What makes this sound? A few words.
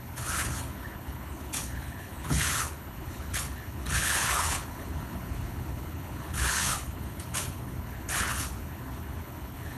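tile scraping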